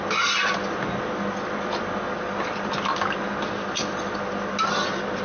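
Thickened milk (kulfi mixture) being poured into a disposable plastic cup: a short splash about half a second in, then a few faint drips. A faint steady hum underneath.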